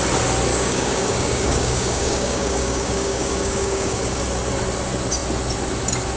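Caterpillar D5K crawler dozer's diesel engine running steadily as the machine tracks away, fading slightly, with clinks from its steel tracks and a single knock early on.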